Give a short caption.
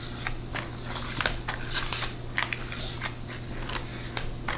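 A spatula scraping and tapping thick cake batter in parchment-lined metal baking tins: irregular soft scrapes, clicks and paper crinkles, over a low steady hum.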